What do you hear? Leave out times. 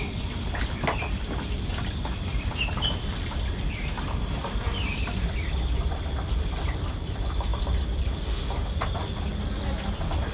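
Insects, crickets or similar, calling steadily.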